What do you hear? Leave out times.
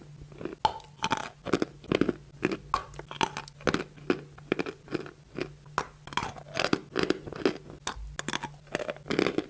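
Close-miked chewing of chalk.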